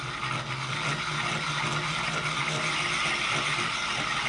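DeWalt 20V cordless drill running at low speed with a diamond-coated hole saw pressed at an angle against aquarium glass, grinding to start the groove: a steady motor hum under a gritty grinding.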